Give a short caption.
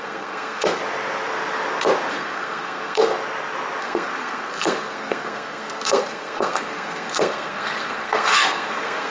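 Knife chopping vegetables on a cutting board.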